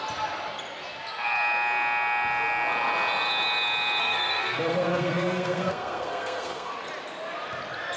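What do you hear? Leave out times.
Gym crowd noise with a basketball dribbling on the hardwood.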